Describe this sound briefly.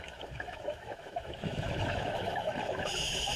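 Scuba diver breathing through a regulator.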